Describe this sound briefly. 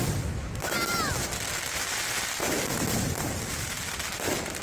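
Aerial fireworks bursting overhead: a string of sharp bangs at irregular intervals.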